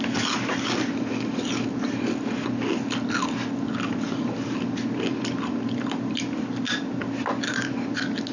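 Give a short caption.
Takis Fuego rolled tortilla chips being bitten and chewed, a run of short crisp crunches, with a steady low hum underneath.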